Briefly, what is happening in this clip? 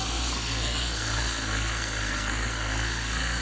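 Engine of a wooden long-tail boat running steadily under way, a loud continuous drone with the rush of water and wind.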